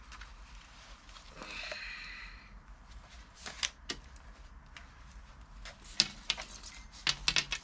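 A Fox Dropframe mountain-bike helmet being taken off and handled: scattered clicks and knocks from its plastic shell and straps, with a cluster of knocks near the end as it is set down on a glass tabletop.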